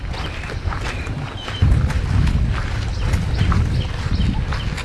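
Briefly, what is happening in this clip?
Footsteps of two people walking on a hard dirt path, with sandals slapping in irregular steps.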